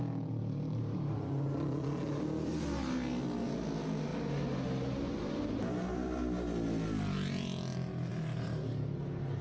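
Racing motorcycle engines at high revs going past on a road course. The engine note climbs sharply as a bike accelerates through the gears and drops away as it goes by, more than once.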